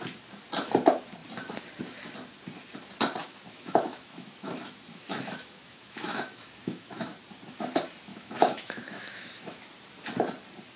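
Young Saint Bernard gnawing a large bone: irregular sharp cracks and scrapes of teeth on bone, about one a second.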